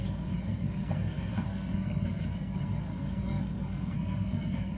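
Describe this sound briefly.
Steady low rumbling hum with faint background noise, unchanging throughout; no speech.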